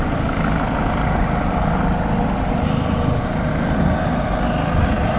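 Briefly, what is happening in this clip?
Low-flying RAF training helicopters, a steady, continuous rotor and turbine-engine noise.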